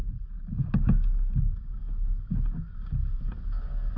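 Wind rumbling on the microphone, with irregular footsteps and knocks of scuba gear as divers walk down concrete steps.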